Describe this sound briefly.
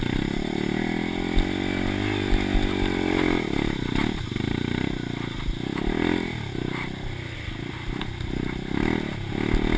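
Dirt bike engine running under way on a rough trail, revving up and down with the throttle, with frequent knocks and rattles from the bumps.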